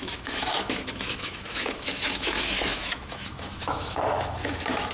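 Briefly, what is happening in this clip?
Cardboard box and paper insert being handled and opened by hand: irregular rustling, scraping and soft taps as the flaps are pulled open.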